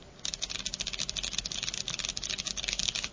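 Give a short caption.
Bare Kailh BOX Mute Jade clicky keyboard switches, with no keycaps fitted, pressed rapidly over and over on a mechanical keyboard: a dense clatter of switch clicks in three runs broken by two short pauses.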